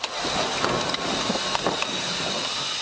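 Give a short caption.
Aftermath of a semi-truck smashing into a police car.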